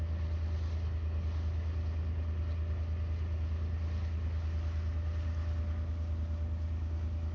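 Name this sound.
boat engine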